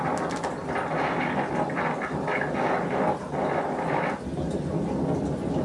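Wind buffeting the microphone of a bike-mounted camera, an uneven rushing noise played back through a TV's speakers from a trail-ride video. It eases a little after about four and a half seconds.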